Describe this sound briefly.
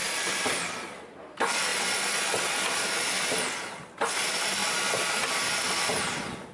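GOMAD WR multi-spindle wood drilling machine running through repeated working cycles.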